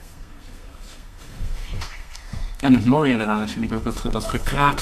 gesprek met Joost over geluiden van de molen en de Stevenshof
Joost over de geluiden van de Stevenshof
talking about the sounds of the Stevenshof
Leiden, The Netherlands